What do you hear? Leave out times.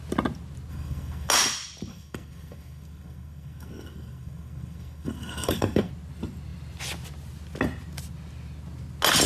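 Sledgehammer blows on the rusted cast-iron turbine housing of an HX35 turbocharger, knocking it off the bearing housing that rust has locked it to.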